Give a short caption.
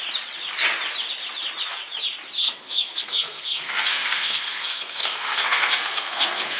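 A brood of day-old Cobb 500 broiler chicks peeping constantly, many high, short, falling chirps overlapping, with spells of rustling noise coming and going.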